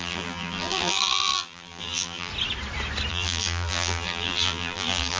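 A goat bleats once about half a second in, a single wavering cry lasting just under a second.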